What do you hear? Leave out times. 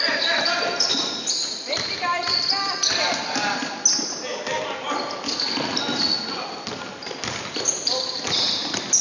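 A basketball dribbling on a hardwood gym floor amid players' and spectators' indistinct shouting, echoing in a large gym.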